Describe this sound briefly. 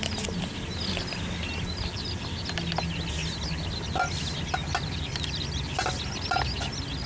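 Outdoor ambience: a steady low hum under faint, continuous high chirping, broken by several short sharp clicks.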